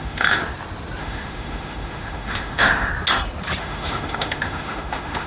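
Trampoline springs clinking and clicking against the steel frame as they are levered off one by one with a homemade wooden lever; a few scattered metallic clicks, the loudest a pair close together about two and a half seconds in.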